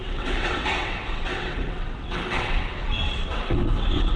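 Squash rally: the ball smacking off rackets and the court walls in a string of sharp knocks, with players' footsteps on the wooden court floor and short high shoe squeaks near the end.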